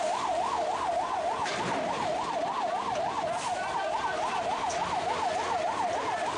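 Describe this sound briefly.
Emergency vehicle siren warbling fast and steadily.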